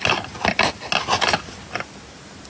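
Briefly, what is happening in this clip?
Clear plastic DVD case being handled.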